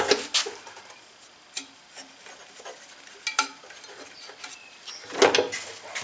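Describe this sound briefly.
Scattered metallic clinks and knocks as a small Predator 212 engine is handled and tipped over on a wooden workbench while its ignition coil and wire are worked free.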